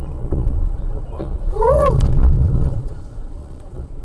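Low rumble of a car's engine and road noise heard from inside the cabin while driving, swelling for about a second midway. About two seconds in, a short voice sound rises and falls in pitch, followed by a sharp click.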